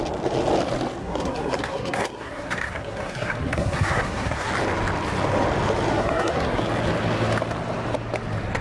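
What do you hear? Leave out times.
Skateboard wheels rolling steadily over concrete sidewalk and asphalt, broken by many sharp clacks from the board's pops and landings.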